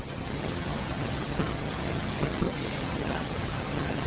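Steady, even hiss of background noise, with three faint short clicks in the middle.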